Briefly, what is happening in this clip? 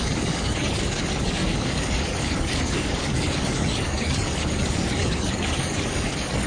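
Freight train running through floodwater over the tracks.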